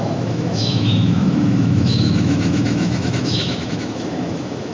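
Colored pencil scratching on paper as a claw is shaded in red with short back-and-forth strokes. A short high chirp that falls in pitch sounds four times, about every second and a half.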